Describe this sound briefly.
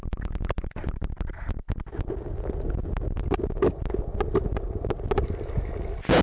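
Stream water rushing and gurgling around a camera held underwater, a deep muffled rumble with frequent knocks from handling.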